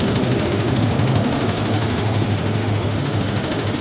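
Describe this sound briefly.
Handheld petrol leaf blower running.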